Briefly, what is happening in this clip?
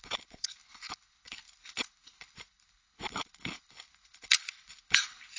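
Pressed-tin toy boat hull being taken apart with a metal pick: a series of sharp metallic clicks and clinks as the tin tabs are pried and the hull halves knock together.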